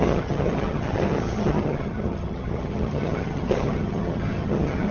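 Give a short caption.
Inside a TRA EMU700 electric multiple unit running at speed: a steady rumble of wheels on rail with a low hum, heard through the carriage.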